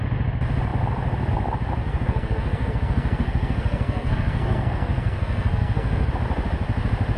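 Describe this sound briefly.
Husqvarna TR650 Terra's single-cylinder engine running under load, a steady low pulsing beat, as the motorcycle climbs a steep track of loose gravel.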